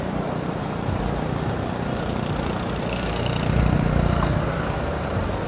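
Steady stadium ambience: a low, even rumble of a large crowd heard at a distance, swelling slightly about three and a half seconds in.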